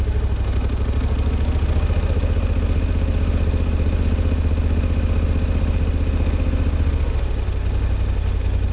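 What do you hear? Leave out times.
Yamaha XSR700's CP2 parallel-twin engine running at low revs through an SP Tadao Power Box Full RS aftermarket full exhaust while riding slowly, a steady low exhaust note. The revs rise and fall a little several times.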